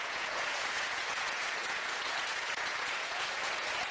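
Audience applauding loudly, a steady dense clatter of clapping.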